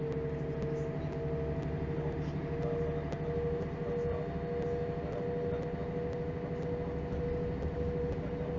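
Mercedes-Benz O405 city bus heard from inside while under way: its rear-mounted six-cylinder diesel runs at a steady pitch, with a steady whine above the low rumble and faint ticks and rattles.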